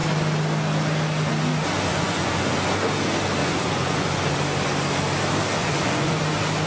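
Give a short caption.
Komatsu excavator's diesel engine running, a low hum that shifts a little as the machine works, under a loud, steady rushing noise.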